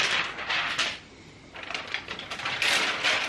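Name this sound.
window cling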